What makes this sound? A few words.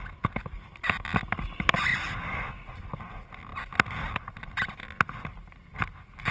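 dirt bike engine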